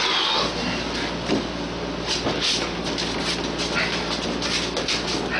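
Scattered light footsteps, scuffs and small knocks on a concrete floor as a wooden model railroad layout section is picked up and carried, with a brief rustling noise about half a second in.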